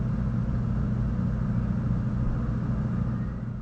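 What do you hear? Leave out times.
Room tone: a steady low hum with a light hiss over it.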